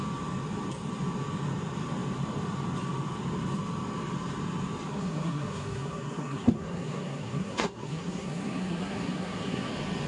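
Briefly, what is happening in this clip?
Heat-shrink tunnel of a carton sleeve shrink-wrapping machine running.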